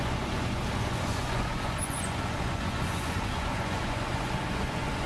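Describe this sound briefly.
Heavy tank-transporter trucks' diesel engines running close by in a steady low rumble.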